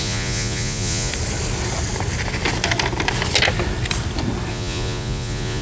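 Light clicks and taps of metal jar lids being handled on a metal tray while powdered chemicals are set out, over a faint steady hum; the clicks come around three seconds in, the sharpest about half a second later.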